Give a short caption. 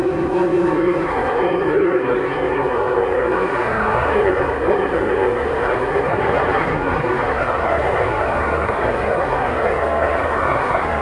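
Seibu 9000 series electric train accelerating.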